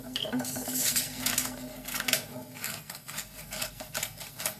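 Hand-twisted pepper grinder grinding black peppercorns: a run of quick, uneven dry clicks as the top is turned back and forth.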